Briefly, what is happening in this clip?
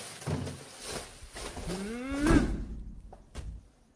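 Plastic trash bag rustling as it is pulled out of a wastebasket.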